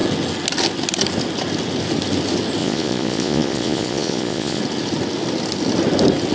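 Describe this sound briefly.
Road bike riding along, heard from a handlebar-mounted microphone: wind rushing over the mic and tyres rolling on pavement make a steady rush.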